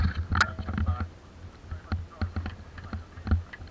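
Handling noise from a kayak being carried barefoot across wooden jetty boards: a sharp knock about half a second in, then light, irregular taps and knocks.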